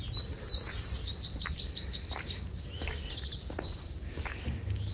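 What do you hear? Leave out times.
A small songbird singing: high chirps.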